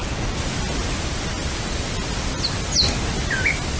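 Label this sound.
bird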